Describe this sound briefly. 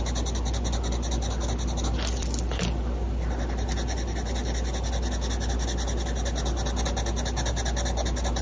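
Caran d'Ache Luminance coloured pencil scratching across paper as colour swatches are shaded in, a steady scratchy drawing sound over a constant low hum.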